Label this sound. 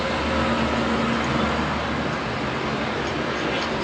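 background hum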